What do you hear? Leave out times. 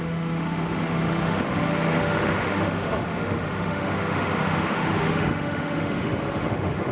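Komatsu PC400LC-6 excavator's six-cylinder diesel engine running steadily.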